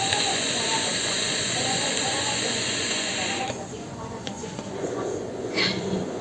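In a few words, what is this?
vape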